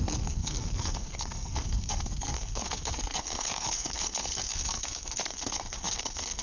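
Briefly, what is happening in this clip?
Hoofbeats of several horses trotting and loping over dry ground, a dense, uneven clatter of clip-clops.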